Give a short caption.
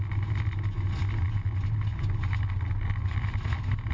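Rally car engine running hard under load, heard from inside the cabin, a steady loud drone with tyre and gravel noise from the loose road surface.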